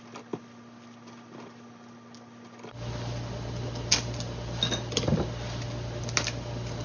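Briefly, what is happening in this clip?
Dried baby sardines (niboshi) being pinched apart by hand: faint dry crackles and scattered small clicks as heads and innards are snapped off and dropped onto a ceramic plate.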